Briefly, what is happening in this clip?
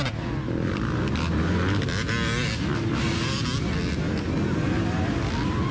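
Several dirt bike engines revving unevenly as riders work the throttle through a muddy turn at low speed, pitch rising and falling.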